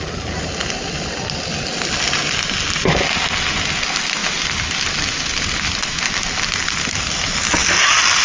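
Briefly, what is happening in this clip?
A trout frying in a non-stick pan on a propane camp stove.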